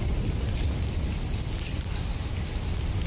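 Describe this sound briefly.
Steady rain falling.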